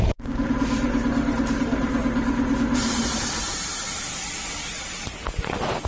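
A passing train's loud rumble, cut off abruptly under half a second in. Then a steady hum with a low drone that stops about three seconds later, the sound slowly fading, with a few sharp clicks near the end.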